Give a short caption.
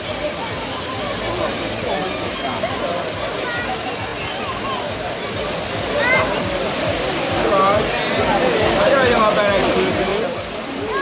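Water pouring from fountain spouts into a bathing pool, splashing steadily, under the chatter of a crowd of bathers.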